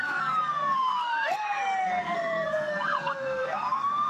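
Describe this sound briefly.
Police motorcycle sirens.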